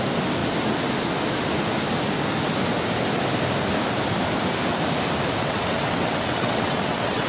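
Rushing white water of a rocky river's rapids and small cascades: a steady, even noise.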